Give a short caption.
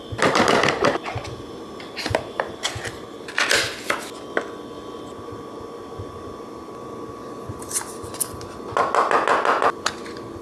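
Unboxing an iPhone 6 Plus retail box by hand: cardboard and paper sliding and rustling, in separate short handling noises.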